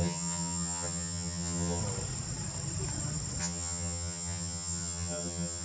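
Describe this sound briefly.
Insects droning: a steady, high-pitched buzz that doesn't change, over a low rumble, with a few faint clicks.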